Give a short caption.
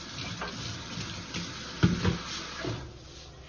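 Kitchen tap running into a plastic colander.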